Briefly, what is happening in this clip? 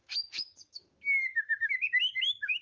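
White-rumped shama (murai batu) singing in bursts of rapid, varied whistled phrases with short pauses.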